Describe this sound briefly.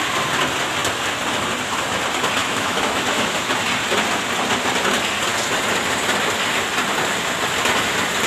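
Steady rain falling: an even hiss with many small drop ticks.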